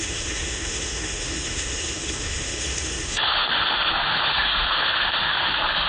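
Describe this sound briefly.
Food sizzling in oil in a frying pan, a steady hiss that carries on through several edited cuts.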